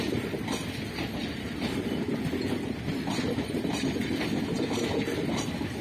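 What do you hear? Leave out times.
Indian Railways express passenger coaches rolling past on the adjacent track.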